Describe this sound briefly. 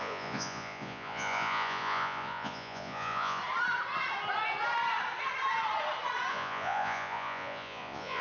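Basketball bouncing on a hardwood gym floor during a youth game, amid the chatter and shouts of players and spectators.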